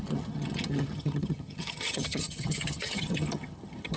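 Keys jangling and clicking as they are handled, with scattered small knocks and rustles.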